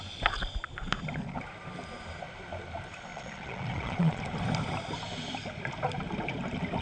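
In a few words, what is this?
scuba regulator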